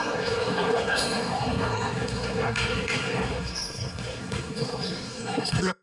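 Volleyball struck during a rally in a large, echoing gym hall: a few sharp smacks of hands on the ball, the loudest just before the end, over players' and spectators' voices.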